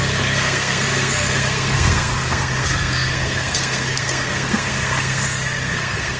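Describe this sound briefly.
A motor vehicle's engine running with a steady low hum, slowly fading.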